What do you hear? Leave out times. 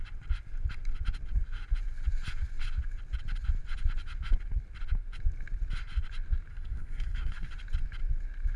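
Mountain bike ridden fast down a leaf-covered dirt trail, heard from a rider-mounted action camera: steady deep wind and bump rumble on the microphone, tyres rustling over dry leaves, and constant rattling clicks from the bike over rough ground.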